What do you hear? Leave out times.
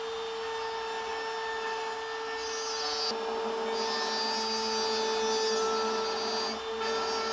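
Compact palm router spinning up and running, its bit cutting a circular groove in hardwood for banding.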